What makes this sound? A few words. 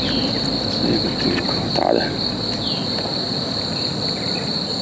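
insects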